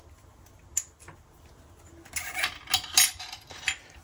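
Light clicks and clatters of small metal parts being handled at an electric scooter hub motor as the brake-disc spacer is fitted onto it, with a few louder clacks in the second half.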